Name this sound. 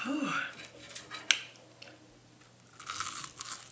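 burp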